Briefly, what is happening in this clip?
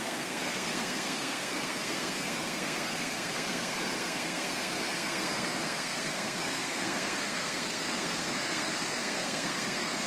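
Steady rushing of a waterfall pouring down a rock cliff, an even hiss with no other sound standing out.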